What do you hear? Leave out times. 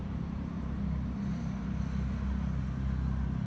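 Steady low engine rumble.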